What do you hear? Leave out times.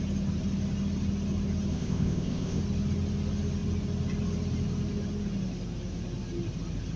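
Truck engine droning steadily inside the cab as it accelerates along a highway, with road noise.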